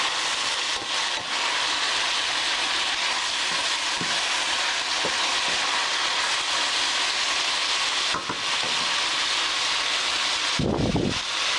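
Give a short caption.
Beef and snow pea stir-fry sizzling steadily in a stainless steel skillet, with a wooden spatula stirring it and knocking lightly now and then.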